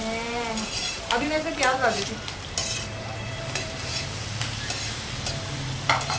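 Chopped okra dropped into hot oil with cumin seeds and garlic in a frying pan, sizzling as it fries and is stirred, with light scrapes and clicks from the stirring.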